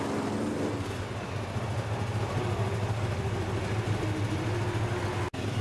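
A group of motorcycles idling together in a steady low rumble. A car passes close by at the start, and the sound cuts out for an instant near the end.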